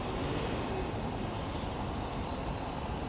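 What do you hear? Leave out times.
Steady road and wind noise from a car driving slowly over a cobblestone street, picked up by a camera mounted on the car's roof.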